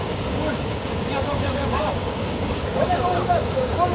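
Men's voices talking at a distance over a steady rushing background noise.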